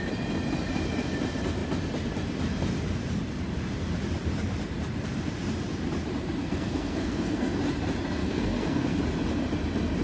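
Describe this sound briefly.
Freight cars (tank cars and covered hoppers) of a passing train rolling by close up, steel wheels rumbling and clicking steadily over the rails.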